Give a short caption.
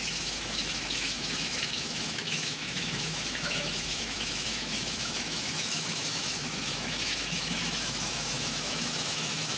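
Chicken and mushrooms simmering in sauce in a large frying pan, a steady sizzle.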